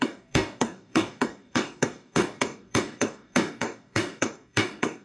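Hammer striking a bearing race driver, driving a bearing race into a Nissan Hardbody (D21) wheel hub: a steady run of sharp metallic blows, about three a second, each hard blow followed by a lighter bounce of the hammer on the driver head, with a short metallic ring.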